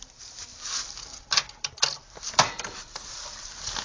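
Irregular rustling and a few sharp clicks and scrapes as a motorcycle is handled and wheeled over dry grass, its engine off.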